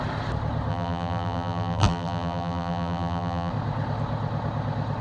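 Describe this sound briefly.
A 1985 Sutphen pumper/tender fire truck's engine idling steadily.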